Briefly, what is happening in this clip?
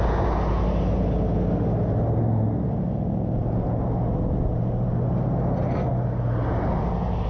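Highway traffic passing close by.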